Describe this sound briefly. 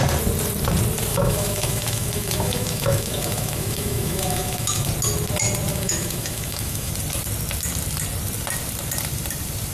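Onion, green chilli and scrambled egg frying in oil in a nonstick wok, a steady sizzle broken by many sharp crackles and taps as a wooden spatula stirs the mixture.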